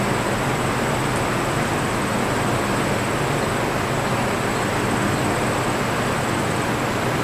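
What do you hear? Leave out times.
General Electric W-26 window box fan coasting down after being switched off.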